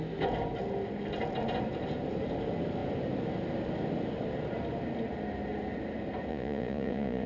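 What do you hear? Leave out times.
Truck engine running as the truck rolls slowly.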